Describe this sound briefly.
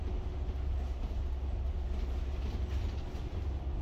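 Inside a Wrightbus GB Hawk single-deck bus under way: a steady low engine drone with whining driveline tones that shift slightly in pitch, and a few short rattles and knocks from the body.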